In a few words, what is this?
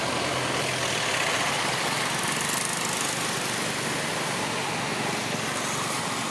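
vehicle engine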